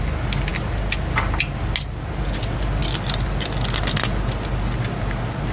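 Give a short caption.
Small metal clicks, taps and scrapes of a Zippo lighter insert and an aluminum fuel canister being handled.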